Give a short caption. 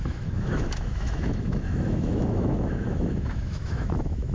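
Wind buffeting a helmet-mounted camera's microphone during a fast mountain-bike descent, mixed with the rumble of tyres on a dirt trail and scattered knocks and rattles from the bike.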